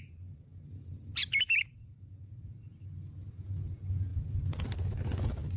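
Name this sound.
bulbul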